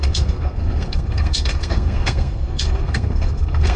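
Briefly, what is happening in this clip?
Motorhome driving slowly over a rough dirt road, heard inside the cab: a steady low engine and road rumble with frequent sharp clicks and rattles from the cab jolting over the bumps.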